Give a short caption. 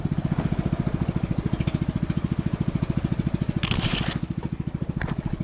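Small boat engine running steadily, a low even engine note, with a few brief sharp knocks or splashes over it.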